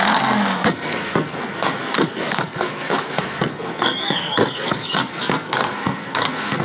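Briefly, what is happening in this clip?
Vintage pickup truck's engine revving up and down with rapid crackling exhaust pops.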